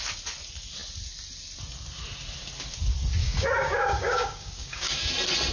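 An animal calling, a short run of pitched cries a little past the middle, over a low rumble.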